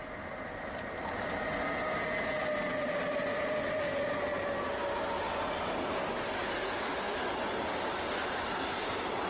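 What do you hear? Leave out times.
Intermodal freight train.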